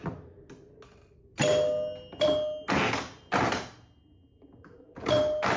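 1976 Bally Flip Flop electromechanical pinball machine in play: a string of sharp solenoid thunks and clicks from flippers, bumpers and score reels, with scoring chimes ringing out three times as the score goes up.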